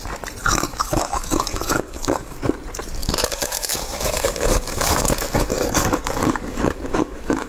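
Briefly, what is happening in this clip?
Shaved ice being bitten and chewed: a rapid, continuous run of small crunches with no pause.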